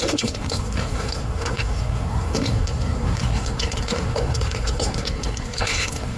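Hot oil in a wok crackling and spitting as steamed chicken feet are added for deep-frying, with irregular sharp pops throughout.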